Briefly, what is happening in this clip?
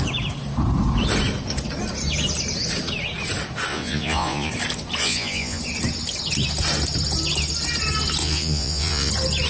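Piglets moving and rooting in wet mud close by: faint scattered thuds, squelches and snuffles, with an occasional soft grunt and a few louder knocks.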